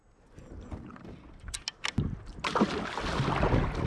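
Kayak paddle strokes dipping and splashing in the water, growing louder in the second half, with a few sharp clicks of the paddle about two seconds in.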